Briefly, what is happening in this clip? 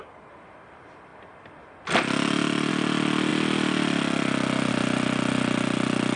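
OS FS-26 small single-cylinder four-stroke glow engine being started: a few light clicks.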